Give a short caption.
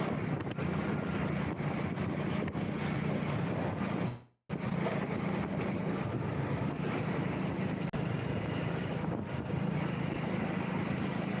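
Motorcycle riding along, its engine running steadily under heavy wind noise on the microphone.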